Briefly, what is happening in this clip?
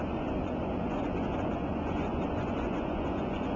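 Steady roar of ocean surf breaking on the shore, even and unbroken.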